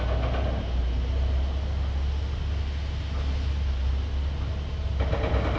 EC-1 pneumtic hammers 4
EC-1/Lodz